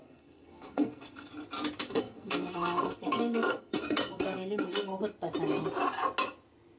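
A metal spoon scraping and clinking against the inside of an aluminium pressure cooker, scooping out thick cooked curry. The scraping starts about half a second in and stops shortly before the end.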